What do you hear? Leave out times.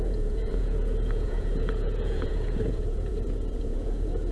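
Fire engine running steadily, a continuous low hum.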